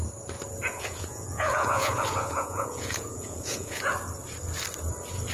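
An animal calling: one wavering call about a second long some two seconds in, and a shorter call a couple of seconds later, over footsteps through grass.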